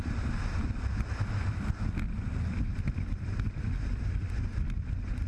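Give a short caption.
Furius Baco roller coaster train racing along its track at speed: a continuous heavy low rumble and rush of wind buffeting the camera's microphone, with no let-up through the banks and turns.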